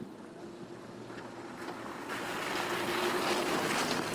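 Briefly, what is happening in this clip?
Off-road 4x4 vehicles driving along a muddy dirt track, engines running under tyre and gravel noise.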